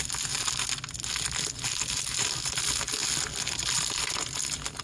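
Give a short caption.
Plastic zip-lock bag crinkling as it is squeezed and worked by hand to push shaving foam out.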